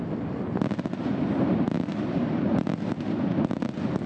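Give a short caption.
Daytime fireworks: salute shells bursting into many small reports, a dense, unbroken barrage of overlapping bangs and cracks.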